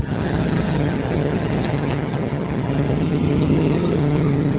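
A loaded dump truck's diesel engine running as it drives along a dirt road, with a steady engine drone and road noise. The drone grows louder about three seconds in.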